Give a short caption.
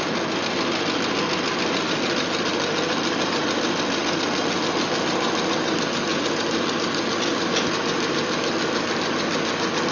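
Homemade plywood belt sander running, its sanding belt driven by the lathe's electric motor, with a steady, even whir.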